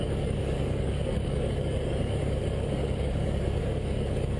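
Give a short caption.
Helicopter in flight heard from inside the cabin: engine and main rotor running at a steady pitch, a loud constant low hum that does not change.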